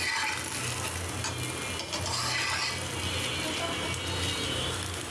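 Pieces of meat frying slowly in a pan over low heat, sizzling steadily as they give up their own fat. A metal spatula scrapes and stirs them twice, once at the start and again a little after two seconds in.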